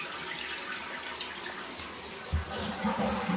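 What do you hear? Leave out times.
Toilet flushing.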